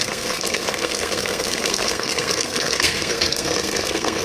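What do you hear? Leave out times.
A spatula stirring and scraping inside a metal pot of grated coconut cooking in a thick brown syrup, with sharp knocks against the pot.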